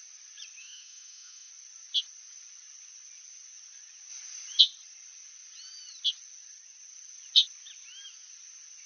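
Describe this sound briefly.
Chalk-browed mockingbird calling.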